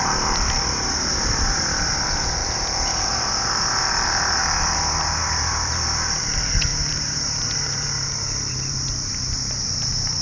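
A steady, high-pitched insect chorus, like crickets, running without a break, with a low rumble beneath it and two short sharp sounds near the end.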